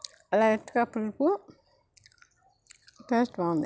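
A woman speaking in two short phrases with a pause between them.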